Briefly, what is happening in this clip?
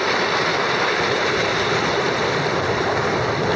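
Ocean surf breaking and washing up a sandy beach, a steady rush of water.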